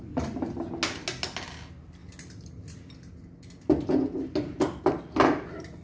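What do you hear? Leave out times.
Metal clicks, scrapes and rubbing as a quarter-inch copper pipe is slid into a flaring tool's clamp bar and the tool is handled.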